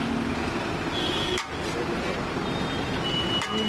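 Busy city street ambience: a steady wash of traffic noise from passing vehicles, with a few brief high tones and two sharp clicks about two seconds apart.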